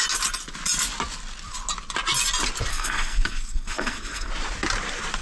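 Irregular light clinks and taps of dishes and utensils, a dozen or so sharp strikes spaced unevenly over a light background hiss.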